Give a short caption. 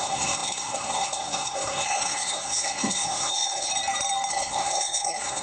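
Many bells worn by a flock of sheep on the move, jangling continuously and growing steadily louder as the flock approaches.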